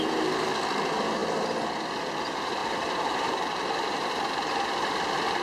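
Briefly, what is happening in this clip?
Steady engine and road noise of a moving jeepney heard from aboard, with other jeepneys running close alongside.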